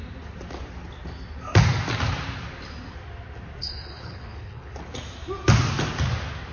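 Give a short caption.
A volleyball being struck and hitting the court in a large gym.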